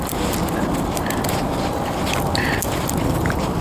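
Dry stinging nettle stalks being split and stripped by hand for their fibres: a few sharp crackles and snaps, the loudest near three seconds in, over a faint steady background.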